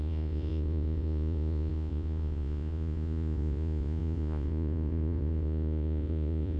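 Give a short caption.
BMW R nineT's 1170 cc boxer twin running steadily under way, heard from the rider's seat.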